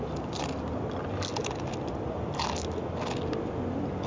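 A person biting and chewing the Paqui One Chip Challenge chip, a crisp spicy tortilla chip: a few separate crunches, irregularly spaced about half a second to a second apart.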